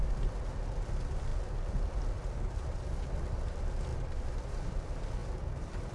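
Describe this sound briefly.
Inside a car: engine and tyre noise on a wet road as the car pulls away.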